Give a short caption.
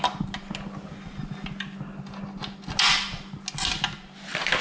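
Cardboard and plastic packing being handled and pulled about, rustling and scraping in several short spells, with scattered clicks and knocks, over a steady low hum.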